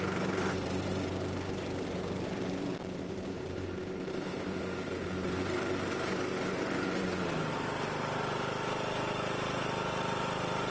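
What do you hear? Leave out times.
Riding lawn mower engine running through its factory exhaust.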